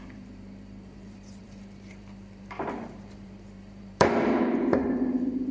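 Meat cleaver chopping through wild boar ribs on a cutting board: a soft knock near the middle, then one hard chop about four seconds in whose metallic ring fades slowly.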